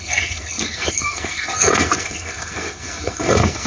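Water buffalo hauling a loaded cart, giving two short, rough grunts or breaths about a second and a half apart, the second louder.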